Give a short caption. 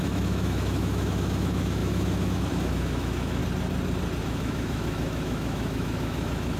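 Farmall C tractor's four-cylinder gasoline engine running steadily.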